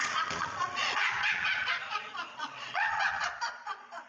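People laughing, mixed with raised voices. The sound cuts out completely for a moment just after the start.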